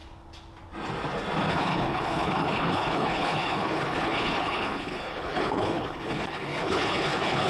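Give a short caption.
Wooden legs of a small half-round table dragged across a concrete floor.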